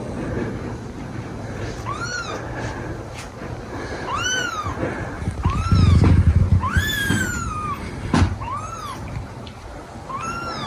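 Calico kitten meowing six times, short high rise-and-fall meows a second or two apart, one drawn out longer than the others. A low muffled bump comes near the middle and a sharp click shortly after.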